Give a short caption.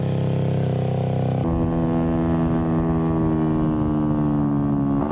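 Kawasaki Ninja 250 parallel-twin motorcycle engine powering an off-road shifter kart buggy, running under way.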